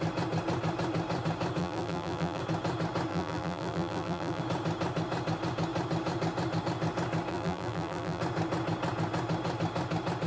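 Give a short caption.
CNY E960 portable computerised embroidery machine stitching a design.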